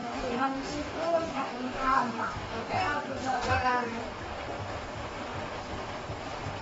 Il suono circolare e idraulico-meccanico della lavanderia a gettone di via Palestro.
Massa MS, Italy